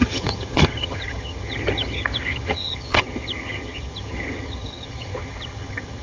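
Birds chirping: a run of short high chirps through the middle, with two sharp clicks about a second and three seconds in, over a faint low hum.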